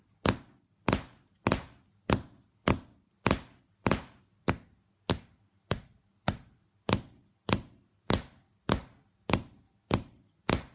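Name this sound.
drumstick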